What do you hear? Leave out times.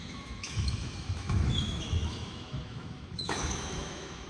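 Badminton rally on a wooden court: sharp racket strikes on a nylon shuttlecock, heavy footfalls and short squeaks of shoes on the floor, echoing in a large hall.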